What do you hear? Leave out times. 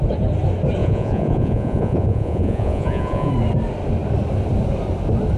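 Family roller coaster train of barrel-shaped cars rolling along its steel track: a steady, loud rumble of the wheels with irregular clattering, heard from a camera riding on the car.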